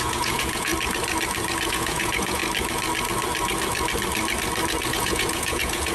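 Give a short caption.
Electric mixer with its whisk attachment running, whipping butter and cream cheese for icing.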